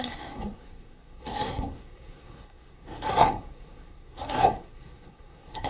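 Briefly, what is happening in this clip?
BeaverCraft K8a/14 compact short bent gouge slicing into wood, hollowing out the undercut of a carving.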